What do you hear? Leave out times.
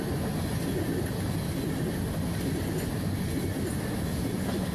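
Loaded covered hopper cars of a freight train rolling past with a steady rumble and clicking wheels.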